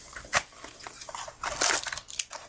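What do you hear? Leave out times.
Trading-card pack wrappers torn open and crinkled, with cardboard boxes and cards handled and knocked on a desk.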